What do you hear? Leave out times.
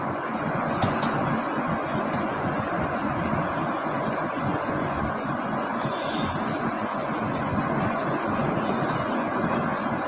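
Steady background noise, an even hiss like a fan or distant traffic.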